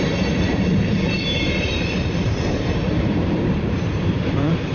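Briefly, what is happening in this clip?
Loaded coal train's hopper cars rolling past, heard from inside a car: a steady heavy rumble of steel wheels on rail.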